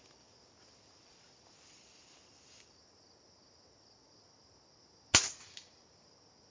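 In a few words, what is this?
air rifle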